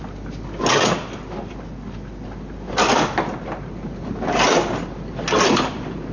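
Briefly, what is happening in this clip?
Curtains being pulled open along their rail: four short sliding swishes, the first on its own and the last two close together.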